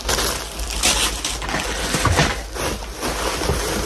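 Plastic packaging crinkling as it is handled, with a couple of sharper crackles.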